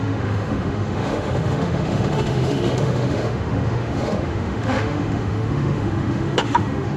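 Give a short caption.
A child blowing into a water-filled rubber hose through its mouthpiece, forcing a spurt of water out the far end; the blowing and water noise runs steadily.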